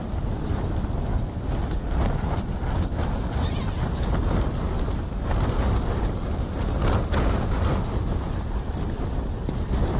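Strong wind buffeting a tent, heard from inside: the fabric flaps and snaps against a constant loud rush, with wind blasting on the microphone.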